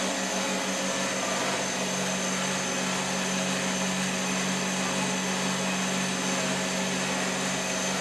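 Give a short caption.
Laboratory machinery running with a steady hum and whir, unbroken throughout.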